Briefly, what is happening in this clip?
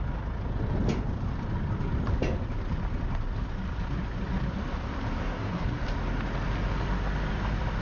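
Steady engine and road noise of a vehicle on the move.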